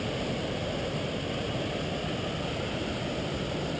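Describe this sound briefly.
Steady rush of a white-water mountain stream tumbling over boulders in a narrow rock gorge.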